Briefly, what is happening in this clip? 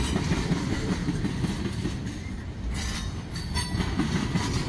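Long freight train's cars rolling past close by.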